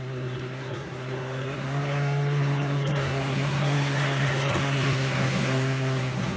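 Land Rover Defender engine running at steady revs under load as it drives up a muddy trail, growing louder as it approaches and passes close by about three and a half to five and a half seconds in, then easing off.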